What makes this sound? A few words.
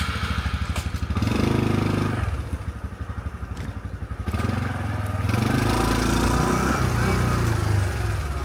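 motorcycle engine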